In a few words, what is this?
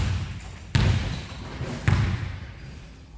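basketball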